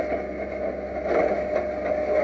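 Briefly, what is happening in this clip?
Hydraulic excavator running, heard from inside its cab: a steady engine and hydraulic whine.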